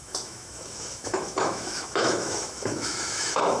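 Footsteps on a rocky cave floor: about six sharp knocks and scrapes, unevenly spaced roughly half a second to a second apart, each with a short echo.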